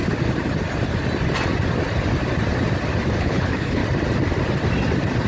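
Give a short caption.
Car A/C blower fan pushing air out of a dashboard vent with the engine idling, a steady rush of air.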